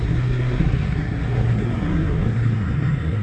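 Motorcycle engine running steadily at low revs as the bike rolls slowly over a stone-paved lane, heard from the rider's seat.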